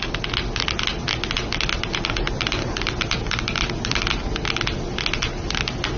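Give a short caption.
Long fingernails tapping rapidly on a paperback book's cover: a quick, irregular run of sharp clicks.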